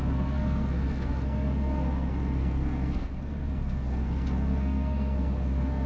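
Bobcat E42 mini excavator's diesel engine running steadily under work, heard from inside the cab as a low drone with a steady whine above it.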